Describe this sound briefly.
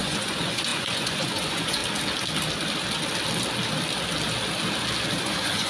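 Heavy rain mixed with small hail falling on balcony tiles and street paving: a steady, dense hiss with scattered sharp ticks.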